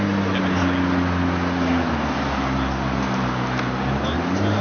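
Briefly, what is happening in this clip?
A car engine idling steadily, its pitch dipping briefly and recovering a few times.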